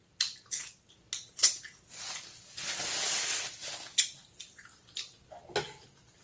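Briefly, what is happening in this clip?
Close-up eating and shell-cutting sounds: chewing on corn.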